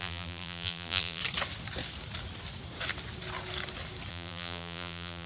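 Macaques moving about over dry leaves: scattered short crackles and rustles, with a brief high chirp about half a second in.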